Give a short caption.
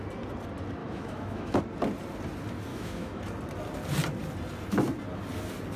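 Bags of fruit and vegetables being handled and set down on a tiled floor: a few sharp knocks and thuds, four standing out, over a steady background hubbub.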